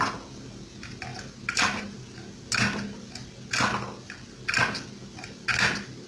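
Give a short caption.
A hand-operated three-blade plastic olive slitter being worked: the plunger is pressed down again and again, forcing olives through the razor blades.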